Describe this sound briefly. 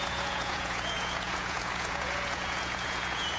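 Large indoor audience applauding steadily for nearly half a minute.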